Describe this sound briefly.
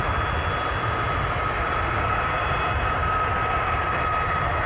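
Boeing 767-300ER jet engines running at low power.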